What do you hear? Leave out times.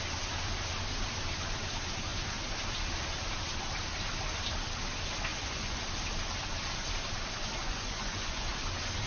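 Steady rain falling without a break: an even hiss of drops over a low steady rumble.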